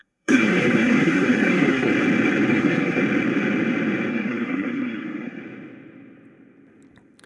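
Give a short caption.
Building demolition.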